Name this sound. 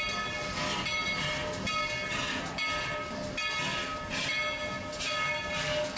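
steam locomotive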